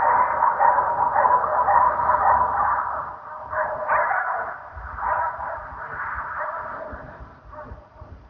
Soundscapes > Urban
a flock of feral dogs howling. recorded on a shitphone so a lot of noise cancellation and eqing added, segments with people yelling outside for no reason and me creating noise by moving the smartphone against crap removed, + a bit of reverb. recommended to season with even more reverb for taste
night, dogs, field-recording, ambience